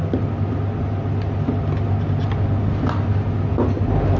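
A few light plastic clicks and taps from handling a JXD handheld MP4 player and pressing its buttons, over a steady low hum.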